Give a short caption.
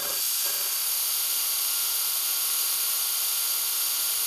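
Milling machine running a disc gear cutter through a steel gear blank: a steady machining whine and hiss over a constant low hum.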